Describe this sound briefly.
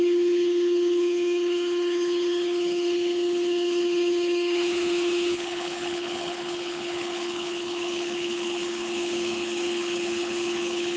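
DeWalt shop vacuum running as a dust extractor with a steady, even whine.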